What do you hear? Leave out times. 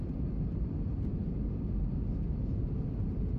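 Cabin noise of an Airbus A321neo on its landing roll.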